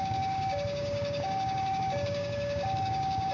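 Railway level-crossing warning alarm sounding a repeating two-tone signal, a lower and a higher tone alternating about every two-thirds of a second, over the low rumble of a passenger train running past the crossing.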